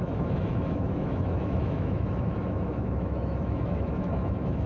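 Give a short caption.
Steady road noise of a car driving at highway speed, heard from inside the cabin: an even low rumble of tyres and engine.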